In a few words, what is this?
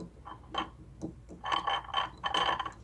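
magnets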